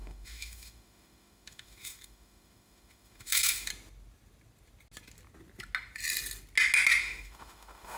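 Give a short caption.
Hands handling small plastic and silicone cases over a glass bowl of foam beads: scattered clicks, rattles and rustles in separate bursts.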